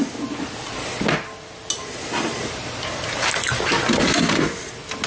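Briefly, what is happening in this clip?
Several sharp clicks and knocks, with light rustling between them, as a single-serve pod coffee maker is loaded by hand and its brew head is opened and shut.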